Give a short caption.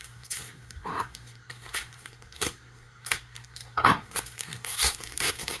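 Foil wrapper of a 2023 Panini Absolute football card pack being torn open and crinkled by hand, a quick run of sharp crackles and rips as the cards are worked out of it.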